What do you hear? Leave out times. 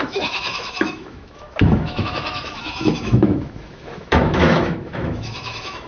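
Young goats bleating in pens, three bleats in a row. Noisy rustling and bumps come between the calls.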